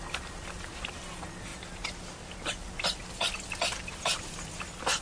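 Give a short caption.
Calves drinking from a trough of water, slurping and sucking at it.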